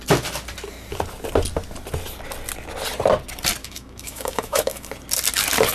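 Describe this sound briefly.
Plastic shrink-wrap and a foil trading-card pack being torn open and crinkled by hand, in a string of short, irregular rips and crackles with a few longer tears.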